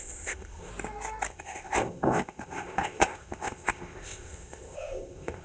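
Close handling of satin ribbon and cardboard during hand sewing: soft scratchy rustles and small irregular clicks as needle and thread are worked through the ribbon and the strips are shifted on the card.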